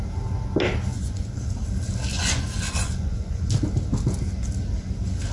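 Metal spoons scraping thick, sticky date-roll candy off each other and out of a stainless pot: soft scrapes and a few light clinks, the loudest a quick scrape falling in pitch about half a second in.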